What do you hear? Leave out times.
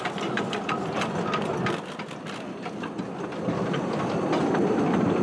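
Narrow-gauge steam locomotive pulling a train away at close range.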